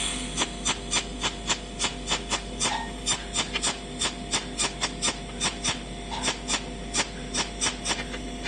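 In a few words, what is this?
welding arc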